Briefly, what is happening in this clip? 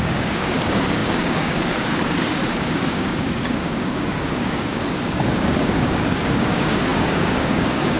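Midnight Express powerboat running on its outboard engines, mixed with the rush of water from its wake and wind on the microphone.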